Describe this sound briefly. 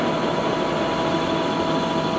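A 25-inch Lodge & Shipley engine lathe running, its headstock gearing and large four-jaw chuck turning at speed, with a steady mechanical hum and an even whine.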